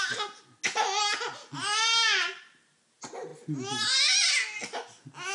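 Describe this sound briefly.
Infant laughing and squealing in several long, high-pitched bursts.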